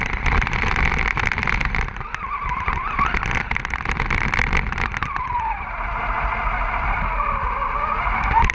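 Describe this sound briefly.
Radio-controlled truck driving over snow, heard from a camera mounted on it: a steady motor whine over a rushing noise of tyres churning snow.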